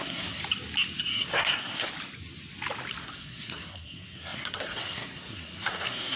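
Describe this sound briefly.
Rice stalks and weeds rustling and brushing against the phone as someone pushes through the edge of a rice paddy: scattered crackles over a steady low rumble.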